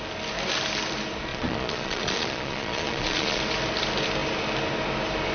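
Clear plastic candy bag crinkling and rustling in a steady run of small irregular crackles as a hand reaches into it, over a low steady hum.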